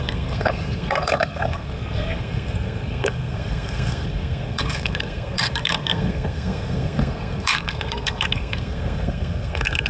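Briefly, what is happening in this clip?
A metal spoon stirring ice cubes in glasses of milkshake, clinking sharply against the glass and ice at irregular intervals, over a low steady hum.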